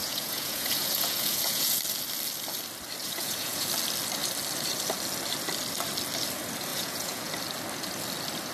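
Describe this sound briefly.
Sliced garlic and shallots frying in hot oil in a frying pan.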